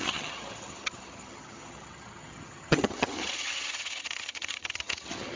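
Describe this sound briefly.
A 4-inch three-ball aerial firework going off.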